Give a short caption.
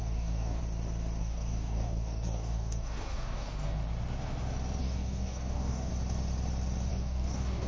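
Kenworth truck's diesel engine heard from inside the cab while driving on the highway: a loud, steady low drone.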